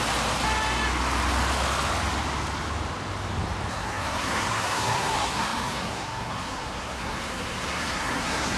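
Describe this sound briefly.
Road traffic.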